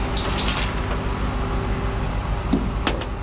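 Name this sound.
truck engine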